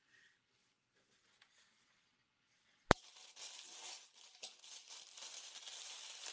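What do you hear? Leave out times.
Packaging being unwrapped by hand: a few faint clicks.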